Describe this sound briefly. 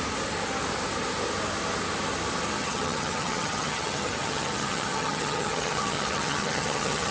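Double-layer co-extrusion blown film machine running: a steady mechanical hum and rushing noise from its motors, air blowers and rollers, with a few faint steady tones and no distinct knocks.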